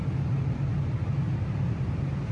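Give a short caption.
Steady low rumble of background noise, even throughout with no distinct events.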